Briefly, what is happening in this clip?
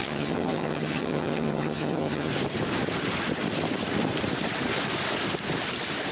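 Wind buffeting the microphone and water rushing and slapping along the hull of a small sailing boat under way.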